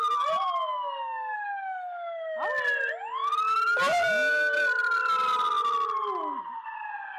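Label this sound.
siren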